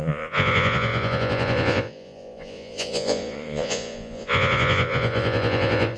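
Airsoft rifle firing two rapid full-auto bursts, each about a second and a half long, the first about half a second in and the second about four and a half seconds in, with a few single sharp snaps between them.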